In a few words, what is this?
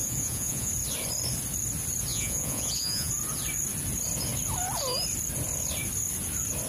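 francolin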